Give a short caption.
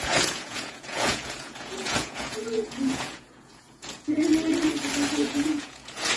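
Plastic mailer bag crinkling and rustling in a series of sharp, irregular rustles as it is opened and a pillow is pulled out of it, with a couple of quieter pauses.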